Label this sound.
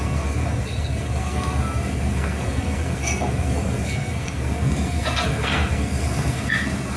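cooking utensils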